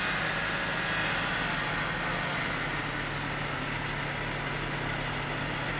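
Snowmobile engine running at low, steady revs, a constant engine note with a hiss above it.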